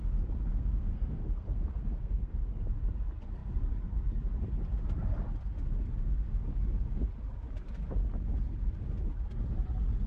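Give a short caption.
Car cabin noise while riding in a moving car: a steady low rumble of engine and road.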